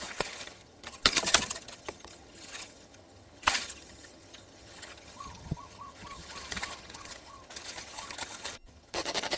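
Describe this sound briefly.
A knife chopping into bamboo with two sharp cracks, and dry leaves and grass crackling underfoot.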